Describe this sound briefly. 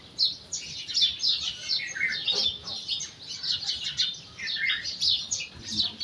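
Small birds chirping constantly, many short overlapping chirps.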